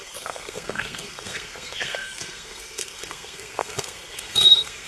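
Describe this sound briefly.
Rainforest ambience.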